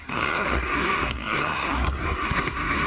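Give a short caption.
Yamaha YZ450F single-cylinder four-stroke motocross bike engine at race pace, its pitch climbing and dropping again and again as the throttle is worked and gears change, with wind rumble on the microphone.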